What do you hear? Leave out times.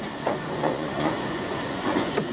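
Steam train passing, banked at the rear by a Great Western 4200 class 2-8-0 tank engine: its wheels knock over the rail joints in an irregular run over a steady rush of noise.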